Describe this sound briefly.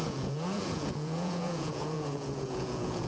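Snowmobile engine running as the sled rides a trail, its pitch rising and falling again and again as the throttle is worked.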